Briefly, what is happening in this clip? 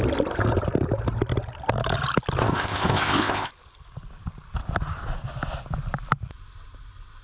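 Water sloshing and bubbling around a camera held under the surface of a pool.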